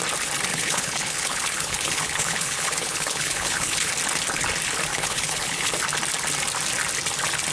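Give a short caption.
A steady stream of water pouring from a pipe into a pond, splashing and gushing onto the surface.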